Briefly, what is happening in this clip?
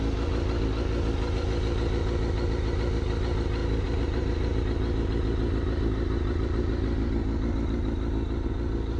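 2001 Suzuki GSX-R1000 K1 inline-four engine with a Yoshimura muffler, idling steadily soon after a cold start while the engine is still cold.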